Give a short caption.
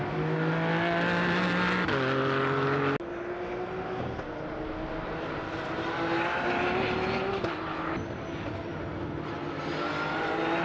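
Several Porsche race cars' flat-six engines at high revs, the pitch climbing and dropping in steps as the drivers shift gears and cars pass through a corner.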